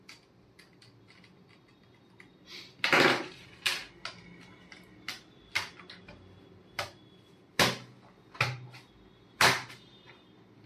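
Irregular sharp plastic clicks and snaps as a laptop's bottom access cover is fitted onto the base and pressed down so its clips catch, with lighter taps of the tool and parts in between. The loudest snaps come about three seconds in and again a few times in the second half.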